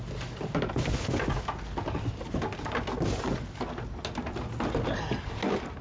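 Handling noise from a push mower being lifted out of its cardboard shipping box and set down: cardboard scraping and rustling with irregular plastic-and-metal knocks, a sharp knock about halfway through and another near the end.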